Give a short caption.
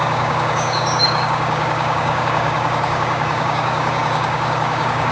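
Heavy truck engine running at a steady, unchanging pitch, with a few short bird chirps over it.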